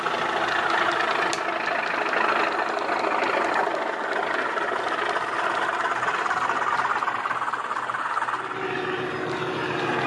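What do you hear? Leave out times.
DCC sound decoders in model Class 37 and Class 20 diesel locomotives playing English Electric diesel engine sound through small onboard speakers as the locomotives run.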